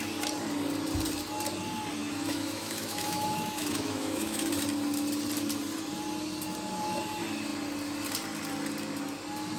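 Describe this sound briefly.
Gtech AirRam K9 Mk2 cordless upright vacuum cleaner running on carpet, its motor and brush bar making a steady whine over a hiss, wavering slightly in pitch as it is pushed back and forth. A few sharp clicks break in now and then as it sweeps up the scattered debris.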